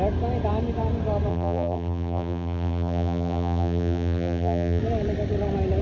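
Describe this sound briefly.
Motor scooter engine running with road and wind noise while riding in traffic.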